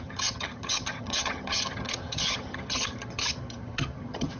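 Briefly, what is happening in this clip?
Hard plastic clicking and scraping as a C5 Corvette climate control unit's case is worked open around its circuit board.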